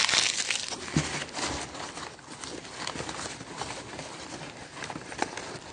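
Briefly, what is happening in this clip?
Crumpled paper packing crinkling and rustling as a hand digs through it, with a cardboard box flap being moved.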